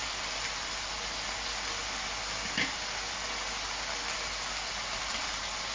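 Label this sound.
seasoning shaker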